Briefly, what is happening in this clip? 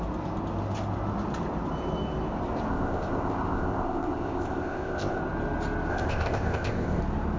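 LAZ E301 trolleybus heard from inside the cabin as it pulls away and drives on.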